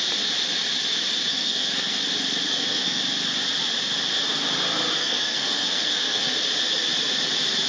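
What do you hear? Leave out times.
Steady, high-pitched drone of insects buzzing.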